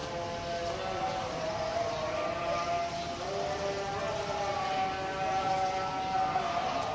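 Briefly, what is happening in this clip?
Several overlapping, sustained wailing tones that waver slowly in pitch, like a siren.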